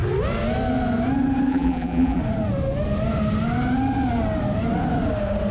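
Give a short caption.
FPV quadcopter's electric motors whining.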